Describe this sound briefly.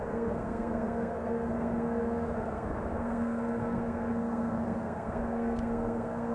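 Diesel locomotive running steadily: an even drone with a constant two-note hum that wavers in and out.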